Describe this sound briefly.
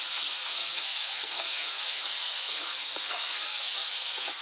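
Onions and spice paste frying in hot oil in a kadai, a steady sizzle, while being stirred with a metal spatula.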